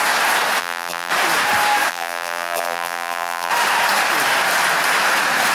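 Audience applauding, a steady dense clapping that lasts through the whole stretch.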